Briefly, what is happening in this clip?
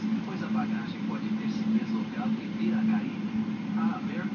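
Steady cabin drone of a Boeing 777-300ER taxiing with its engines at idle, a constant low hum under a wash of noise, with faint voices in the cabin.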